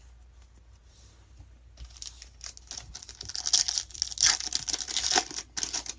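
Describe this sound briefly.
Foil wrapper of a 2020 Bowman baseball card pack being torn open and crinkled.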